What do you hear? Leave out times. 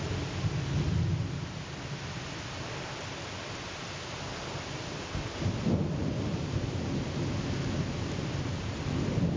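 Thunderstorm: steady rain with rolling thunder.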